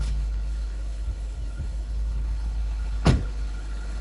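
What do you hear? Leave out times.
A 6.2-litre LS3 V8 idling steadily.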